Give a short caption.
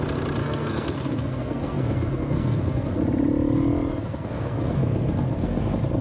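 Enduro dirt bike engines, the nearest being the helmet-camera rider's orange KTM, revving hard and repeatedly up and down in pitch while climbing a steep forest slope.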